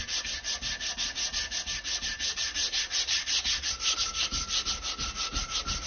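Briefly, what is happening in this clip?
Sandpaper rubbed by hand over a bare cast metal part in quick, even back-and-forth strokes, smoothing out surface imperfections.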